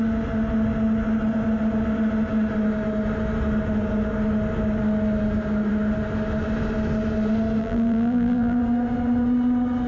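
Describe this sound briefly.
FPV racing quadcopter's brushless motors and propellers buzzing at a steady cruise, heard from the onboard camera with wind rush underneath.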